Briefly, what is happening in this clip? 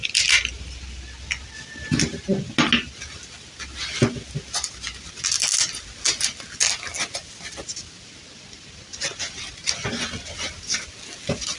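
Hands handling a plastic fashion doll and its dress: irregular rustling of fabric with scattered small plastic clicks and taps.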